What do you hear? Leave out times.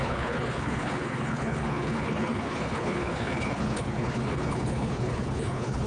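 R42 subway train running on elevated track.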